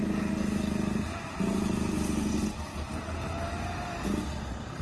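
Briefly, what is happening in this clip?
Road traffic passing close by.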